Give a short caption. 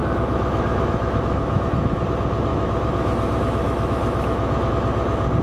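CrossCountry Class 220/221 Voyager diesel multiple units running on their underfloor diesel engines, with a steady whine throughout and a strong low engine note as the first train moves off.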